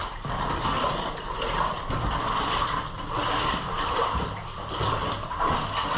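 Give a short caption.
Water sloshing and splashing irregularly as a caver wades through a knee-deep pool in a low cave passage.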